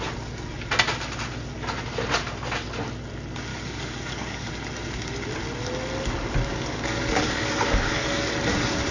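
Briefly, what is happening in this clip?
Tteokbokki sizzling in a nonstick pot on a gas stove.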